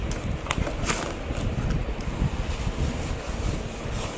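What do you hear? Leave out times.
Shredded kraft-paper packing rustling and crackling as it is pulled out of a cardboard box, with several sharp crinkles over a low rumble of handling noise.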